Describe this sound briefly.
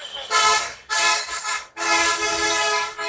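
A vehicle horn honking several times in quick succession, one steady pitch per blast.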